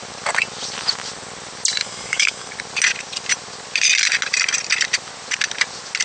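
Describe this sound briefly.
Gravel and small stones crunching and clattering as a hand scrapes at a hole in stony soil and settles a black plastic box into it.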